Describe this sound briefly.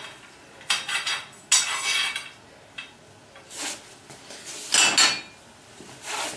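Small steel bolts clinking and scraping in the slots of aluminium mill rails as they are slid into place: a handful of separate metallic clinks.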